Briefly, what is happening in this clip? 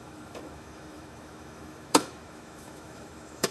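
A few sharp clicks and knocks of plastic engine-bay parts being handled, as hoses are pulled aside from the stock air intake box.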